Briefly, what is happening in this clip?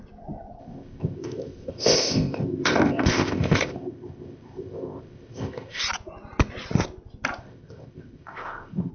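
A ballpoint pen scratching and rubbing on paper in short bursts of strokes, with a few sharp knocks among them.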